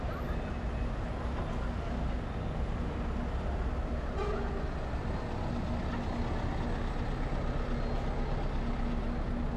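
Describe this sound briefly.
Busy city-street traffic: double-decker buses and cars running close by in a continuous rumble.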